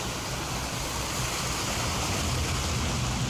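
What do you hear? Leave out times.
Off-road 4x4 engine running while the vehicle drives through water-filled forest puddles, with a steady rush and splash of water over the engine note.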